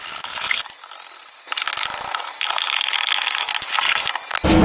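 Hands brushing sawdust off and handling a freshly CNC-carved wooden plank on the work table: rustling and scraping of wood and chips, with a quiet pause about a second in and a string of short scrapes and clicks after it. Near the end a sharp click is followed by a steady hum.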